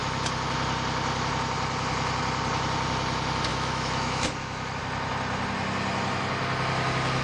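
A school bus's Cummins ISC 8.3-litre turbo diesel idling steadily, growing a little louder toward the end. A sharp metal click sounds about four seconds in.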